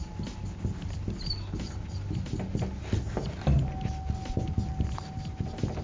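Dry-erase marker squeaking and scratching across a whiteboard as capital letters are written, stroke by stroke, with a low room hum underneath.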